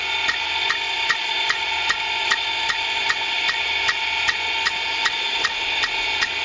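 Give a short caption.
Rain gun impact sprinkler running.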